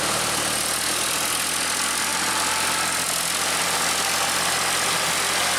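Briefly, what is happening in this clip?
Eicher 5660 tractor's three-cylinder diesel engine running steadily under load as it pulls a rotary tiller through wet paddy mud.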